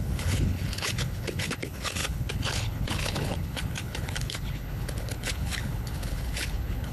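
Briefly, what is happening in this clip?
Dry soil and clods being dug with a small hand tool and scooped by a gloved hand.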